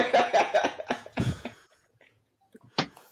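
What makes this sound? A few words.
laughter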